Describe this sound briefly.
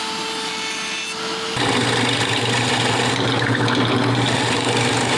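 Router in a router table running as its roundover bit rounds the edges of a wooden block: a steady hiss with a faint whine.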